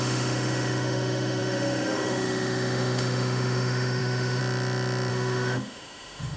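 X-Carve Z-axis stepper motor whining at one steady pitch as it feeds the bit slowly down toward the stainless steel probe plate, then cutting off suddenly about five and a half seconds in when the bit touches the plate and the probe contact ends the move.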